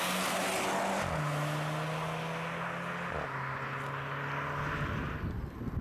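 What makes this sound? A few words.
car engine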